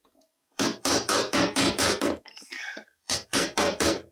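Quick, evenly spaced hammer taps on a tool set in the paint-clogged slot of a sash pulley's flathead screw, clearing out old paint. The blows come in two runs of five or six, about four a second, with a brief scrape between them.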